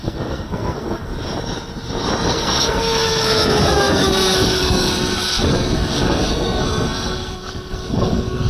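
Electric ducted fan of an HSD Hobby J-10 RC jet (105 mm fan on an 8S motor) whining as the jet makes a low pass. The pitch drops as it goes by, loudest about three and a half seconds in, then it fades.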